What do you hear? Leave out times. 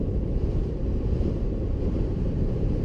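Wind rushing over the microphone of a downhill skateboarder racing at speed, mixed with the rumble of longboard wheels on asphalt.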